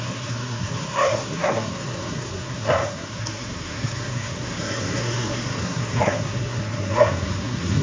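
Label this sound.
vehicle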